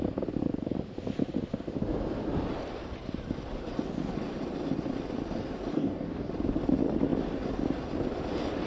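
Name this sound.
skis on snow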